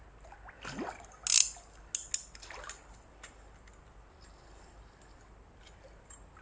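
A hooked barbel splashing in the margin as it is played close to the bank, with a loud sharp splash about one and a half seconds in and a couple of short clicks just after, mixed with the handling of a centrepin reel.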